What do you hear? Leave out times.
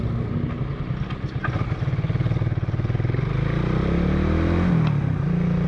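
Motorcycle engine running under way as the bike is ridden, heard from on the bike. Its pitch climbs as it speeds up and drops when the throttle is eased, several times over.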